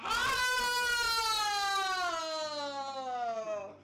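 A woman's long, high-pitched wail, held and then slowly sliding down in pitch over about three and a half seconds.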